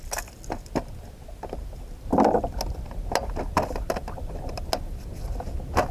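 Low rumble of wind and water on a kayak-mounted camera, under a string of sharp clicks and knocks from the kayak and its gear, with one louder rustling burst about two and a half seconds in.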